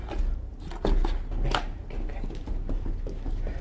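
Paper and cardboard takeout food packaging being handled and opened: irregular crinkles, rustles and light taps.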